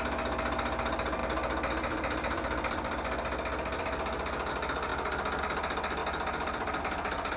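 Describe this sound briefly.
Tractor diesel engine running with a steady clatter, newly swapped in and being tested.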